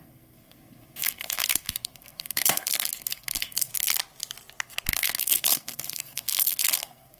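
Fingers crinkling and tearing open a foil-lined sweet wrapper close to the microphone. It is a dense run of sharp crackles starting a little under one and a half seconds in, with brief pauses.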